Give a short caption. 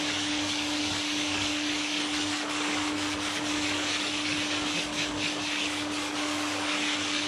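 High-velocity pet dryer running at its minimum setting: a steady motor hum with rushing air as the nozzle blows through a dog's wet coat.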